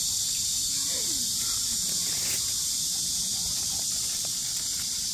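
Steady, high-pitched chorus of summer insects, an unbroken shrill drone.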